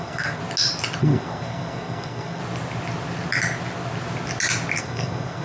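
A cat eating from a ceramic bowl: a few separate crisp clicks and crunches of chewing, in three small clusters with quiet gaps between them.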